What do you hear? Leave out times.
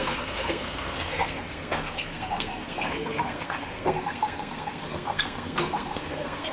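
Lentil-batter fritters (peyaju) deep-frying in hot oil: a steady sizzle with scattered crackles and pops.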